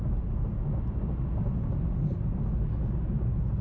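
Steady low rumble of a Chevrolet Camaro ZL1's supercharged V8 and its tyres on the road, heard from inside the cabin while cruising at highway speed.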